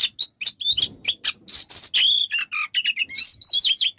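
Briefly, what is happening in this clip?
Oriental magpie-robin (kacer) singing loudly and without pause: a fast run of whistled, sweeping notes mixed with rough, rasping rattles, the harsh 'besetan' that kacer keepers prize, delivered in the frenzied 'konslet' style.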